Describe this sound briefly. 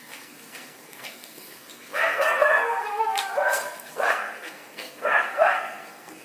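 Dogs barking.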